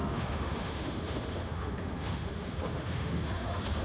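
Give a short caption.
Steady street ambience dominated by a low traffic rumble.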